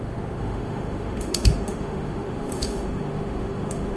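Short, sharp computer mouse clicks: a quick cluster of two or three about one and a half seconds in, then single clicks near the three-second mark and near the end, over a faint steady low hum.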